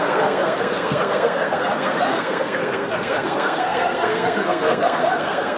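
Audience laughing, many voices at once, at a steady level.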